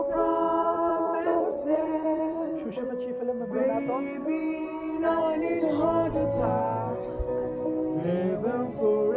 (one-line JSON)
{"title": ":jaramanah: :ameer no promises: - thirtyone", "date": "2008-10-31 10:31:00", "latitude": "33.49", "longitude": "36.33", "altitude": "676", "timezone": "Asia/Damascus"}